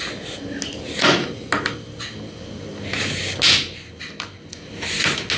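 Scattered sharp clicks and taps from fingers handling a microwave's peeled-back membrane keypad. The loudest click comes about a second in, and a heavier tap comes past halfway, with faint plastic rustle between.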